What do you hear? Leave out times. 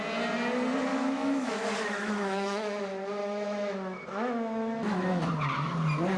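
Peugeot 208 rally car's engine revving hard under acceleration, its pitch climbing through each gear and falling sharply on lifts and downshifts, over several separate passes.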